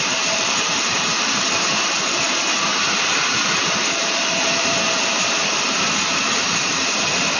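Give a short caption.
Large sawmill band saw running and ripping lengthwise through a raw log: a steady high hiss.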